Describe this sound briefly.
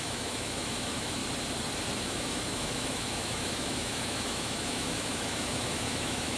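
Dough divider and inclined dough conveyor running together: a steady machine noise with a low hum beneath it, unchanging throughout.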